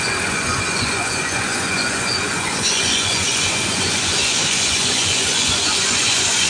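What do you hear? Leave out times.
Steady hiss of a hose-fed jet gun blasting debris out of the perforated steel basket of a ship's sea chest strainer, over the constant din of engine-room machinery.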